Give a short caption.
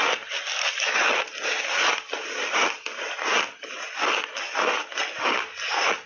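Refrozen ice chunks coated in matcha and milk powder crunching as they are bitten and chewed: rapid, irregular crunches.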